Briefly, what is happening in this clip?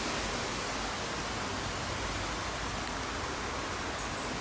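Steady rushing of flowing water, loud and even.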